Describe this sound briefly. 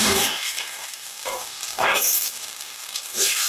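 Crab cakes sizzling in browned butter in a cast-iron skillet, with a metal spatula knocking and scraping on the pan as the cakes are turned over.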